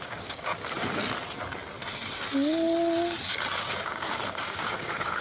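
Plastic toy car wheels rolling and rattling along a concrete ledge. About halfway through comes a short tone of about a second that rises briefly and then holds steady.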